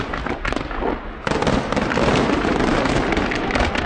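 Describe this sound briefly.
Fireworks display firing: rapid volleys of reports and crackling from comets and low-level bursts.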